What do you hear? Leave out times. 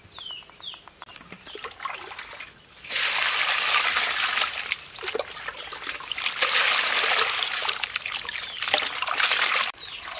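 Water pouring and splashing in a stainless-steel basin as mushrooms are washed by hand.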